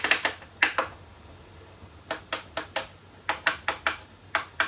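Push buttons on an OWSOO DVR clicking as they are pressed: a quick run of clicks at the start, a single click, then after a short pause more clicks at an uneven pace of two or three a second. The recorder does not respond to them: it is hung on its startup logo screen.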